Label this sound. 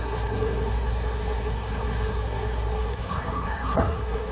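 puppy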